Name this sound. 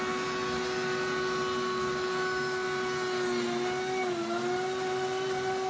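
blender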